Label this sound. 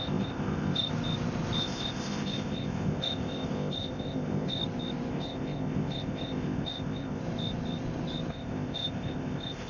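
ambience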